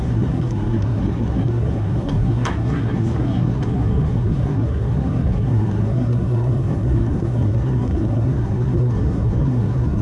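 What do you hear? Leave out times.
Airliner cabin noise in flight on approach to landing: a loud, steady low drone of the jet engines and rushing air.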